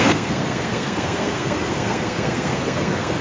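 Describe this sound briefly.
A steady rushing noise with no distinct events.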